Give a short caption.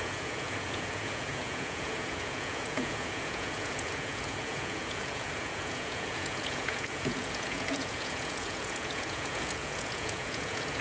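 Hot oil sizzling steadily around eggless potato perkedel (potato fritters) deep-frying in a wok. A few sharp clicks of the spatula against the pan come as the patties are turned.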